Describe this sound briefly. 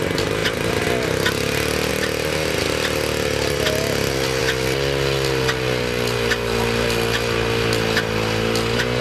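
Vintage stationary engine running steadily, a drone of engine tones with sharp regular clicks on top.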